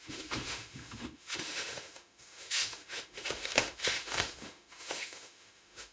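Clear plastic bag crinkling and rustling in irregular bursts as it is pulled open and worked off a computer motherboard, loudest about two and a half and three and a half seconds in.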